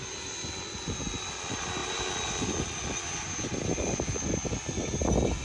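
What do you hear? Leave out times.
INNLOI agricultural spraying quadcopter drone flying close past, its rotors giving a steady high whine over a gusty low rumble.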